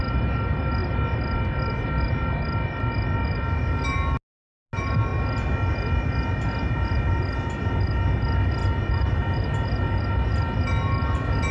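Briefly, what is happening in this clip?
Railroad crossing bell ringing in a fast, steady rhythm while a train approaches, over the low rumble of the oncoming train.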